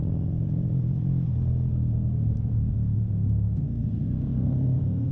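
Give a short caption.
A motor vehicle's engine runs steadily and loudly, its pitch rising and falling several times as it revs up and eases off.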